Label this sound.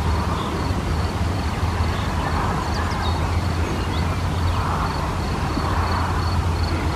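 cricket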